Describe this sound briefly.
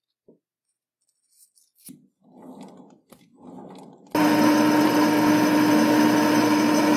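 Metal lathe spinning and cutting a small stainless steel rod with a carbide insert tool.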